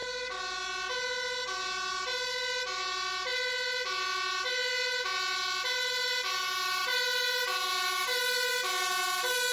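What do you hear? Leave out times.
Dutch fire engine's two-tone siren, alternating steadily between a high and a low note.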